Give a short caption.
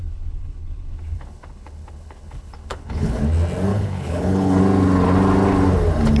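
Classic saloon car's engine driven hard round a tight cone course, revving up and easing off through low gears.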